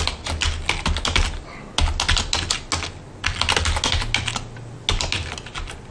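Computer keyboard being typed on: short runs of quick key clicks with brief pauses between them.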